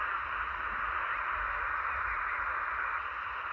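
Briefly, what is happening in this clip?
Steady AM radio static hiss from a software-defined receiver tuned to 26.085 MHz in the CB freeband, heard through a narrow audio passband, with faint traces of a weak transmission under the noise.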